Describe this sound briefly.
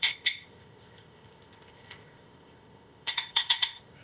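Metal spoon clinking against a steel pot while pasta is dished out.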